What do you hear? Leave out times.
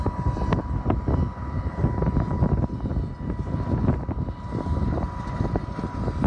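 Tractor's diesel engine running while pushing back a jet, under heavy wind buffeting on the microphone.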